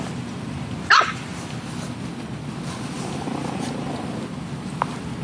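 An English bulldog puppy gives one short, high-pitched bark about a second in, during rough play.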